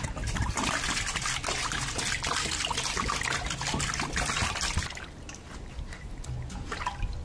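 Water poured in a stream from a clay jug into a wide metal basin, splashing over tomatoes and lemons. The pouring stops about five seconds in, followed by a few light knocks near the end.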